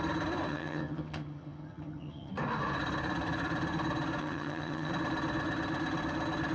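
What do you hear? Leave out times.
1987 Johnson 40 hp two-stroke outboard being cranked by its electric starter in two long bursts with a short break between, a fast even churning, without the engine catching. The engine is flooded.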